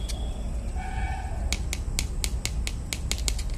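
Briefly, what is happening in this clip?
Two clusters of quick, sharp clicks.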